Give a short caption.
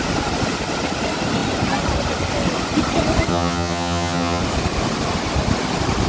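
Floodwater from a rain-swollen reservoir spilling over a long concrete dam weir and churning at its foot, a steady heavy rush of falling water.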